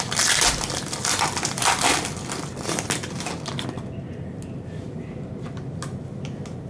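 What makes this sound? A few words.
foil wrapper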